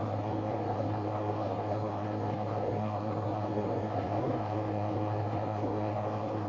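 Steady low hum with hiss and a thin, constant high tone, unchanging throughout; a faint knock near the end.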